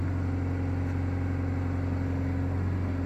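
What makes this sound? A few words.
engine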